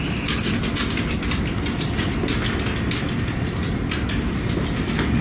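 Eurasian tree sparrows at the feeders: a quick, irregular run of short, sharp high chirps and clicks, busiest in the first half.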